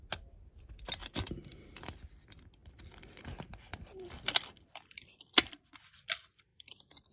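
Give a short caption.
Scattered sharp clicks and short scrapes of a diecast toy car being handled close up, its plastic base plate and axles pressed into place against the metal body.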